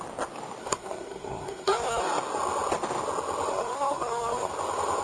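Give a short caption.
Motorcycle recorded from a mirror-mounted camera.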